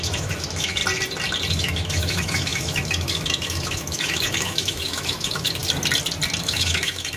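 Cumin seeds sizzling and crackling in hot oil in a pressure cooker on a high flame: a dense steady crackle of fine ticks over a steady low hum.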